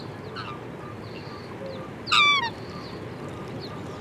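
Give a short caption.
Black swans calling.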